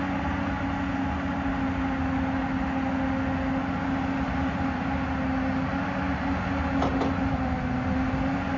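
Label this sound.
excavator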